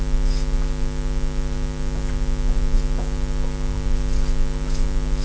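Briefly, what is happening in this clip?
Steady electrical mains hum, a low drone with a buzzy series of higher tones above it, with a few faint ticks scattered through it.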